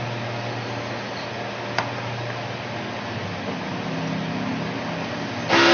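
A steady low hum with a single sharp click about two seconds in. Near the end comes a loud horn-like blast with one pitched tone, lasting under a second.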